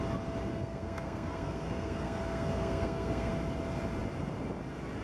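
Jet airliner's engines running at taxi power as it rolls past: a steady rumble with a steady whine that fades out about three and a half seconds in.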